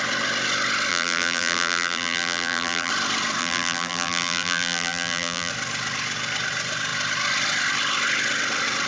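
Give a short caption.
Diesel-electric freight locomotive's engine running steadily under load as the train passes, with the rumble and squeal of its wagons' steel wheels on the rails of a curve.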